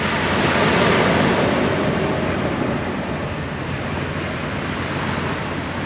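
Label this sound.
ocean waves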